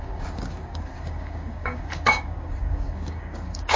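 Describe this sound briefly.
Scattered clinks and knocks of hard objects being handled.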